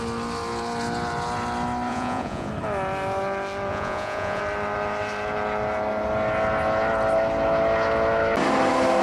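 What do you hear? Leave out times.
Racing car engines under hard acceleration on a circuit.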